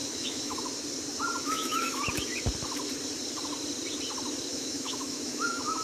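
Wild birds chirping repeatedly, with a short phrase of flat whistled notes given twice, over a steady background hiss. Two brief low thumps come about two and a half seconds in.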